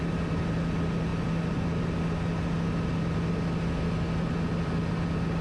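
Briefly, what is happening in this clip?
Bell helicopter in flight heard from inside the cabin: a loud, steady drone of engine and rotors, with a strong low hum and a thin, steady high whine over it.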